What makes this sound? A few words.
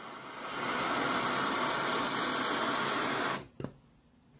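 gas torch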